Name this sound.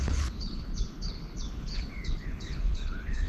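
bird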